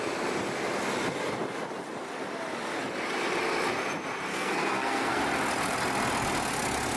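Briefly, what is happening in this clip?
Tractor diesel engines working on a silage pit.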